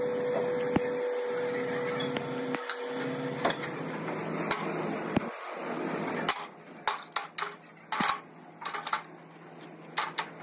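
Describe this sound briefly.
Workshop machine running steadily with a fixed hum and a few light knocks.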